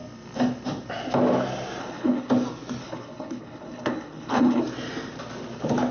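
South Bend drill press spindle being worked into the quill by hand to mesh its splines, steel parts knocking and clunking at irregular intervals, the loudest knock about a second in.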